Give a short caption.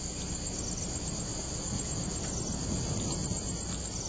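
Night insect chorus of crickets, a steady high-pitched trilling that pulses fast and evenly.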